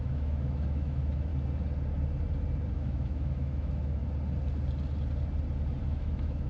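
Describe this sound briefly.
Steady low rumble of heavy diesel vehicle engines running.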